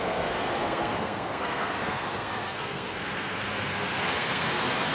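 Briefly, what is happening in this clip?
Steady road traffic noise: a continuous rushing with a low hum underneath.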